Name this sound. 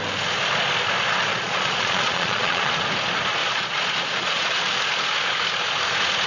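combine harvester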